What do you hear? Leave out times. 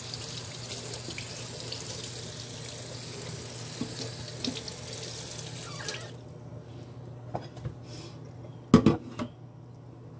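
Kitchen tap water running into a sink as carrots and potatoes are washed.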